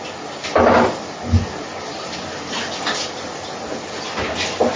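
Water running from a kitchen tap into a sink, with a loud clatter of a vessel about a second in and a smaller knock shortly after.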